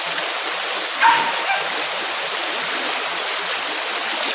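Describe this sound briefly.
Shallow river running over a rocky bed: a steady rush of water.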